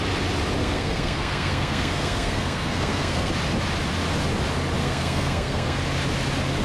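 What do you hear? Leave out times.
Motorboat engine running steadily at towing speed, a steady low drone, under the continuous rush of the wake and wind.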